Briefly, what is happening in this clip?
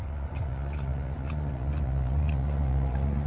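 A motor vehicle's engine running close by.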